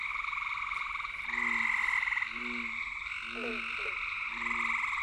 Downe, NJ, USA - bear swamp frogs
several frog species call from a roadside bog